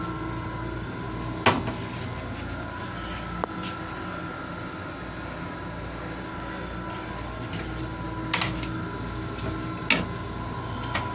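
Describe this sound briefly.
M7 railcar toilet flushing.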